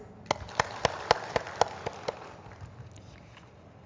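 Audience applause: a few sharp claps close to the microphone, about four a second, over a haze of clapping that dies away by about three seconds in.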